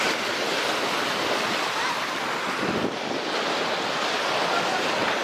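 Steady rush of wind on the microphone mixed with small sea waves washing onto a sandy beach.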